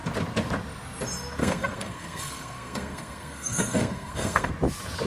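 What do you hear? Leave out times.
Heil Curotto-Can garbage truck on an Autocar chassis working a curb.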